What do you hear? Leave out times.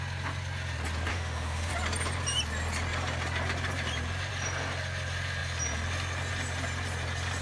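Komatsu D20A crawler dozer's diesel engine running steadily under load, with the clatter of its steel tracks as it pushes gravel.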